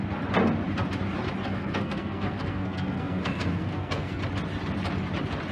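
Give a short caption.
Demolition excavator's diesel engine running steadily under a run of clanks and knocks.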